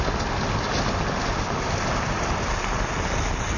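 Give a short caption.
Wind noise buffeting the microphone, with road noise from a moving vehicle.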